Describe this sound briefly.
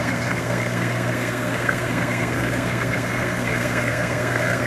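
Reef aquarium equipment running: a steady low pump hum under continuous trickling, splashing water from the tank's circulation, with a few faint clicks.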